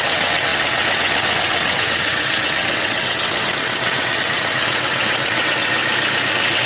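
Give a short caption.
Mitsubishi D1650 tractor's diesel engine idling steadily, test-run with its new fan belt fitted.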